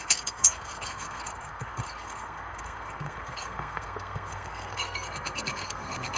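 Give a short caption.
Broken glass fragments clinking and scraping.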